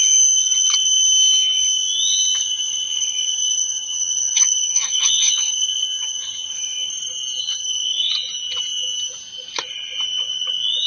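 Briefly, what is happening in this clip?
Forest insects buzzing in steady high-pitched tones.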